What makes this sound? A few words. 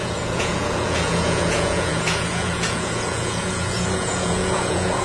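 hum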